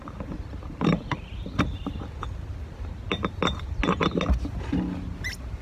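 Sharp metallic clinks of lug nuts and a lug wrench against a tractor's steel wheel hub while the wheel nuts are being put on. The clinks are spaced irregularly, with a quick cluster a little past the middle.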